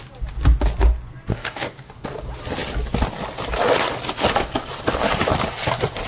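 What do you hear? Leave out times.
Panini Prizm trading-card packs being torn open by hand.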